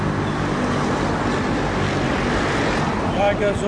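Street traffic: a steady rush of road noise, growing a little in the middle as a vehicle goes past, with a man's voice briefly near the end.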